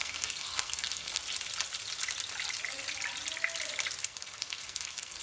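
Garlic cloves frying in a little oil in a stainless steel pan: a steady crackling sizzle.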